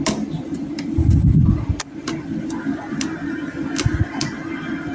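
Steel lock pick working the pins of a VRV10 euro cylinder lock under tension: sharp, irregular metallic clicks a second or so apart, with a dull low thump about a second in.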